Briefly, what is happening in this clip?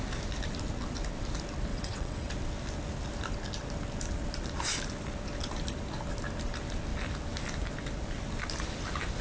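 Pembroke Welsh corgi nosing and licking at the wooden floor, with faint scattered ticks of nibbling over low room noise.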